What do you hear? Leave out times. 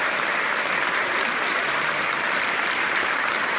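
A large football stadium crowd clapping steadily and without a break: a minute's applause in tribute.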